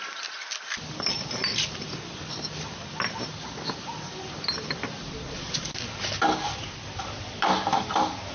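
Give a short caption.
Hollow clay bricks knocking and clinking against one another and the concrete as they are set down and shifted by hand: scattered sharp knocks.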